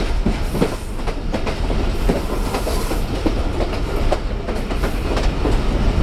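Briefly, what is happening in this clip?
Passenger train running along the line, heard from an open carriage window: a steady rumble and rattle of the coaches with the wheels knocking over rail joints again and again.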